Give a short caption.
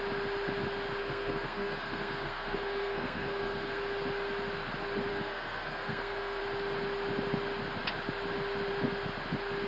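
Steady flight-deck noise of an Airbus A320 on final approach: a hiss of airflow with a constant hum that briefly drops out several times, and a few faint clicks.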